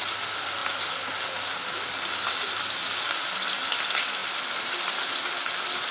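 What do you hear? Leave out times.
Masala- and rice-flour-coated bombil (Bombay duck) pieces sizzling steadily as they deep-fry in hot oil, with scattered small pops.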